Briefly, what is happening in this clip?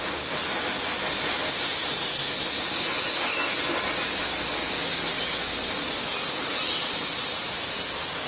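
Airbrush spraying paint: a steady hiss of air.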